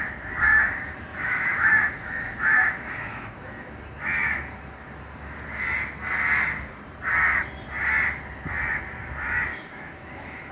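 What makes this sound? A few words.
crow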